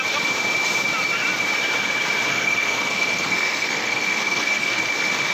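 Studio audience applauding, a dense steady clatter of many hands with no break. A thin steady high-pitched tone runs underneath.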